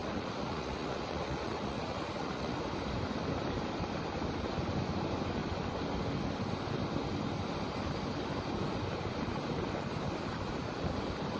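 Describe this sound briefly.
Caterpillar hydraulic excavator's diesel engine and hydraulics working steadily while it loads earth into a dump truck.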